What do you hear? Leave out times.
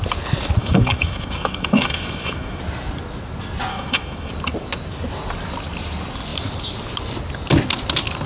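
Hands squeezing and rubbing lumps of dried curd in water in a glazed ceramic bowl to dissolve it. Quiet sloshing with scattered sharp knocks at irregular intervals.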